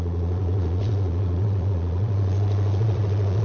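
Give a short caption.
The 1968 Camaro SS's LSX V8 engine and exhaust, heard from inside the cabin while cruising, a steady low drone.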